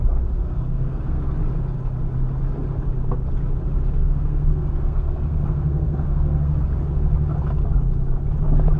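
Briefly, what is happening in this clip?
Off-road vehicle's engine running low and steady as it crawls over a muddy, rutted dirt trail, heard from inside the cabin, swelling now and then, with scattered knocks and rattles as the vehicle jolts over the ruts.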